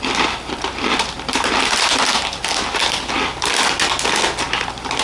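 A McCoy's crisp packet crinkling in irregular bursts as a hand handles it and reaches inside.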